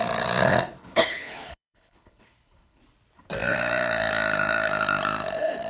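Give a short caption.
A young woman's loud, drawn-out burps.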